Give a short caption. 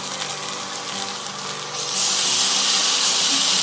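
Chopped onions and green chillies sizzling in oil in a non-stick pan on an induction cooktop, over the cooktop's steady hum.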